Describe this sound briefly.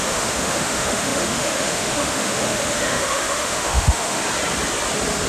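Steady rushing of water pouring out of a tube waterslide's exit into the splash-down pool.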